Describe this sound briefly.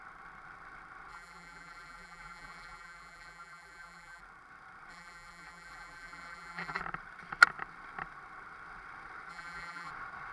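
Motorcycle running steadily over a rough, rocky dirt track, with engine and riding noise picked up by a camera mounted on the bike. Scattered sharp knocks of stones and the bike jolting break through.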